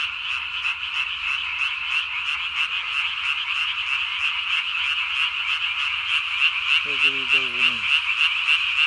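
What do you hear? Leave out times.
A dense chorus of Japanese tree frogs calling, with the nearest frog close by and its vocal sac inflated.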